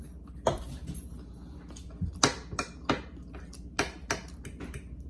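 Metal forks clicking and scraping against food platters: a dozen or so sharp, irregular clicks.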